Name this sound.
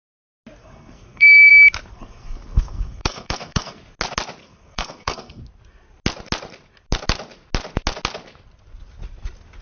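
pistol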